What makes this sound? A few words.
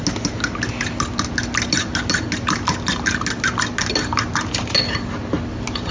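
egg beating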